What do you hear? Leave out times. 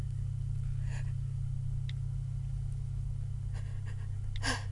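A low, steady drone runs under the scene.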